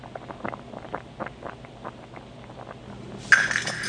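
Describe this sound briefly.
Water heating in a stainless steel saucepan on a stove, ticking and popping irregularly as bubbles form.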